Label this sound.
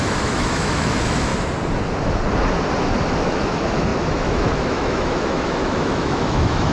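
river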